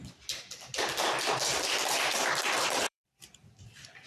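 Applause from a small congregation: a dense patter of hand claps that builds about half a second in and cuts off suddenly about three seconds in.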